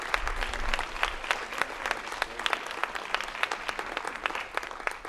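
Audience applauding, dense clapping that thins out and fades away near the end.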